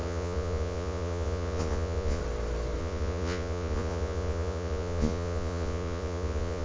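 Steady low electrical hum with a few scattered faint clicks and taps from writing.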